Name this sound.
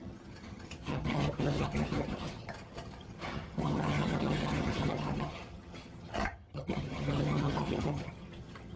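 bubbles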